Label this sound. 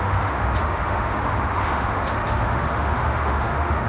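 bird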